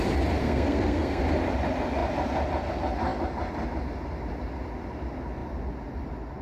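Freight train's covered goods wagons rolling along the rails, wheels rumbling with some clickety-clack, the sound fading steadily as the tail of the train moves away.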